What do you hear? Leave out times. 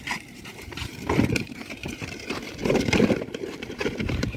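Homemade steel wheelbarrow loaded with broken concrete being wheeled and tipped out, its rubble load rattling, scraping and clattering, with several sharp knocks.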